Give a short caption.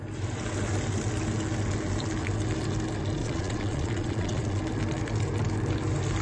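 Marinated chicken pieces frying in hot oil in a wok: a steady sizzle with crackling, over a low hum.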